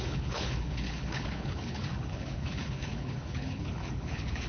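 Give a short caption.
A shopping cart being wheeled across a store floor: a low steady rumble with a few light knocks and rattles.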